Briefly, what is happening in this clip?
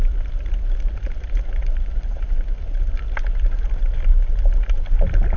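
Water sloshing and gurgling heard through a camera held just under the surface, over a steady low rumble.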